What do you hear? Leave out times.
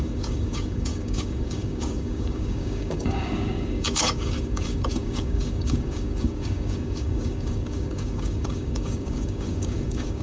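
Metal-on-metal clicks and taps from fitting a titanium connecting rod's cap and bolts onto an engine crankshaft, over a faint steady hum.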